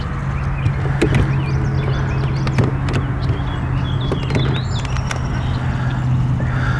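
Electric trolling motor running with a steady low hum, with a few sharp clicks and knocks from handling the baitcasting rod and reel. Faint chirps come in the middle.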